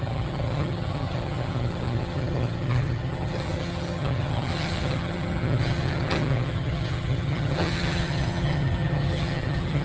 Sec., Zhongyang N. Rd., Beitou Dist., Taipei City - Road Construction
Beitou District, Taipei City, Taiwan, 12 November, 13:37